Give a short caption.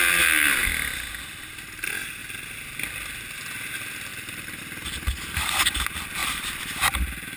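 Dirt bike engine heard from on board the bike, running on and off the throttle.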